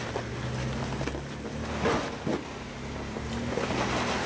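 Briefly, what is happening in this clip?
Jeep Wrangler Unlimited Rubicon engine running low and steady as the Jeep crawls over rocks. Scattered sharp knocks and crunches.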